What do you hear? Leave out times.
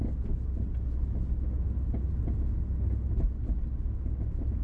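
Cabin rumble of a 2000 Ford Focus driving over a bumpy road.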